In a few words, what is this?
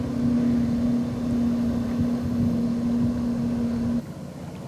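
boat engine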